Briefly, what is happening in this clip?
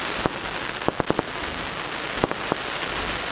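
Fireworks display: rising comets and crackle effects fizzing and crackling continuously, with many sharp bangs throughout.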